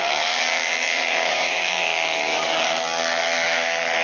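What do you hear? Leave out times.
Several racing automatic scooters running flat out past the track, their engine notes rising and falling and overlapping as the bikes go by and ease off and open up again.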